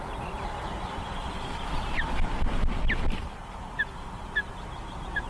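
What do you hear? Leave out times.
Ospreys calling at the nest.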